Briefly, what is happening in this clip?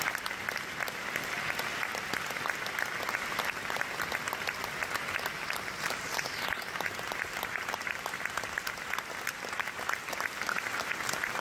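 Audience applauding steadily in a concert hall: dense clapping, with single louder claps standing out above it.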